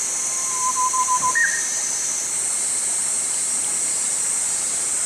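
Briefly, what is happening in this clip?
Steady high-pitched hiss of outdoor ambience, with a few short calls from small animals or birds.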